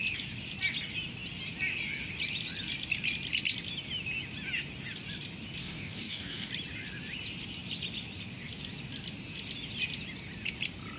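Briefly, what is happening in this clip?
Outdoor bird chorus: many small birds chirping.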